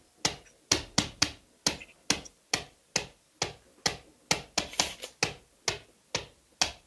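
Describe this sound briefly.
Home-made percussion played on household objects.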